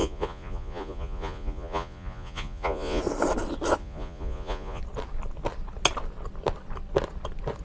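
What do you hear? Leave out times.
Close-miked eating of kimchi and rice soup.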